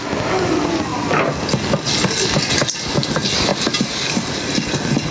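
Stainless steel pot with a glass lid shaken on a gas burner: unpopped glass gem corn kernels rattling and sliding across the oily pot bottom, with the pot scraping on the grate and the lid clattering, a dense run of small knocks throughout.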